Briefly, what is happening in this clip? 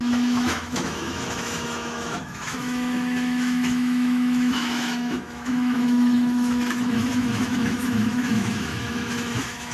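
Fly ash brick-making press running.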